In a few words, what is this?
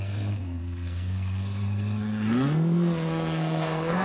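buggy engine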